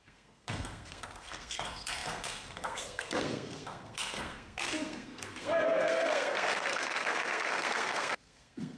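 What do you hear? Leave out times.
Table tennis rally: the ball clicking sharply off the rackets and table, echoing in a large hall.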